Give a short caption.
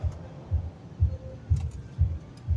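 Footsteps of someone walking with the camera.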